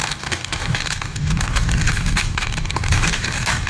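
Plastic wrapper of a packet of Marie biscuits crinkling and crackling in the hands as it is opened, a dense run of sharp crackles.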